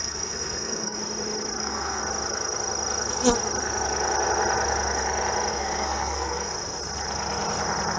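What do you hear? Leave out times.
Insects trilling in a steady, unbroken high-pitched chorus.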